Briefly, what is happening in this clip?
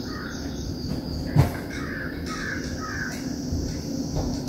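Caulk gun worked along wooden window trim: a few light clicks.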